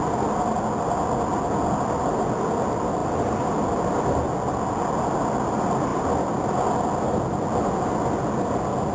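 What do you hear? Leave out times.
Nanjing Metro airport express train running at speed, heard from inside the passenger car: a steady, even rumble of wheels on the rail and running noise that holds level throughout.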